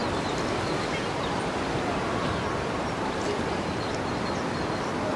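Steady outdoor background noise with wind blowing on the microphone; no single distinct sound stands out.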